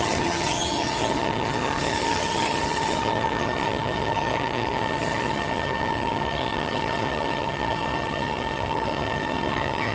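Metro train's Siemens IGBT-VVVF traction equipment whining inside the car, several steady tones that slowly fall in pitch as the train slows for a station, over the constant running noise of the wheels on the track.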